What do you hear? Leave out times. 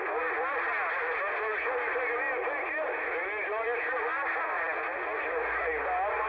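Cobra 148 GTL CB radio's speaker receiving distant stations: thin, narrow-band radio voices that run on unbroken and too garbled to make out.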